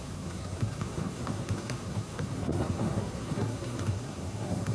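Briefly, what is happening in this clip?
Irregular, faint keystrokes typed on a computer keyboard.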